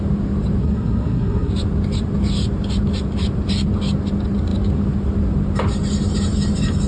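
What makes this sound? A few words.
paintbrush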